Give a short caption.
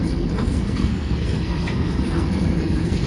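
A long string of open-top coal hopper cars rolling past close by: a steady low rumble of steel wheels on rail with clickety-clack over the rail joints.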